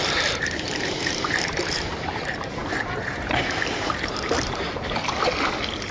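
Water splashing as a hooked bass is brought in through shallow water to the bank, with scattered clicks and rustling from the angler's handling.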